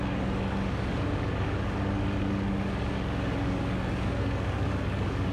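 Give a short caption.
Engine of a 2020 Hustler FasTrak 54-inch zero-turn mower running steadily while it cuts tall grass.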